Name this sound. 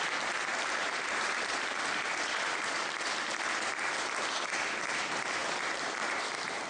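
applause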